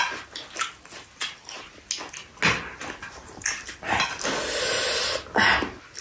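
A person eating: chewing and wet mouth noises with scattered small clicks, and a longer noisy stretch about four seconds in.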